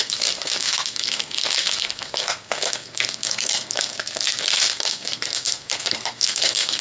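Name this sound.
foil wrapper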